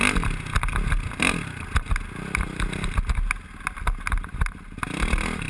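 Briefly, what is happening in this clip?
Dirt bike engine revving up and down as it is ridden over rough sandy ground, with repeated knocks from the bumps. The pitch climbs and falls with the throttle.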